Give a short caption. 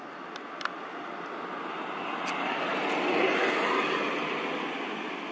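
A vehicle passing on the road.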